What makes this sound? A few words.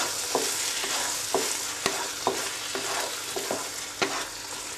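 stirring food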